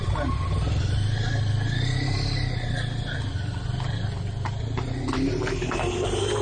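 Running footsteps slapping on asphalt as runners pass close by, clearest in the second half, over a steady low rumble.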